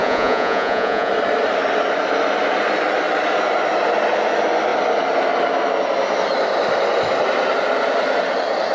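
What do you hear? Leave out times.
Radio-controlled model construction machines running: a steady whirring whine from their small electric motors and hydraulic pump.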